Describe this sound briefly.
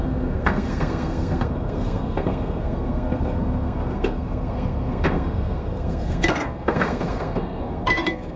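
Flatbed cargo straps being handled: nylon webbing pulled and rubbed over the load, with scattered clicks and clinks of metal hooks and strap winches on the trailer rail.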